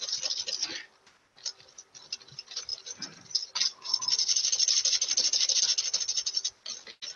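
Hand whisk beating runny egg yolks, icing sugar and passion fruit juice in a bowl over a bain-marie, whisking a sabayon: a rapid, scratchy patter of the whisk against the bowl. It stops briefly about a second in, comes back lighter, and picks up more strongly about three and a half seconds in.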